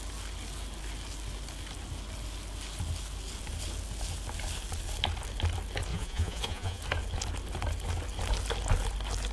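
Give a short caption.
Wire balloon whisk beating cocoa sponge batter in a glass bowl: a quick, continuous run of light ticks and wet stirring as the wires work through the batter against the glass.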